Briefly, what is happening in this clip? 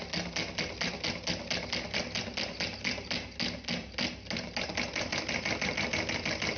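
Homemade solenoid engine running.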